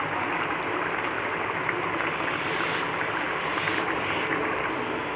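Shing fish curry simmering in an open pan on the heat: a steady, even hiss.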